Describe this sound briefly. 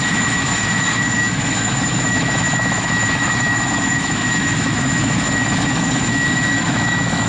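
Mi-8T helicopter with its twin TV2-117 turboshaft engines and main rotor running at take-off power, a loud steady rotor-and-turbine noise with a high turbine whine, as it lifts from a low hover, passes close and climbs away.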